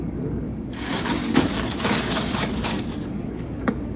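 Folded paper cards rustling and crinkling as one is drawn from a basket and unfolded, starting about a second in and lasting about two seconds, with a single sharp click near the end.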